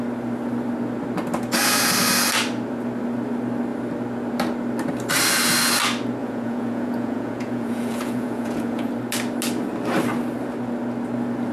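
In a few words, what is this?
electric screwdriver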